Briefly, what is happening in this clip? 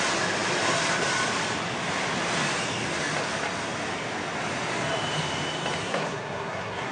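Container wagons of a freight train rolling past on a curve.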